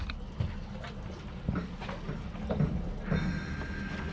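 A fishing reel on a bent rod working against a hooked fish: scattered ticks from the reel, then a steady high whine that sets in about three seconds in. Low wind and boat rumble lies underneath.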